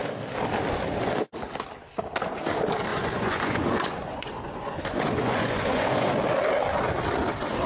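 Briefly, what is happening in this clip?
Skateboard wheels rolling, with several sharp clacks from the board hitting the ground.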